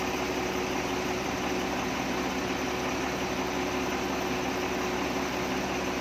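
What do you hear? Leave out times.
Diesel engine of a Doosan wheel loader idling steadily while its raised bucket holds an engine on a chain: a constant, unchanging hum.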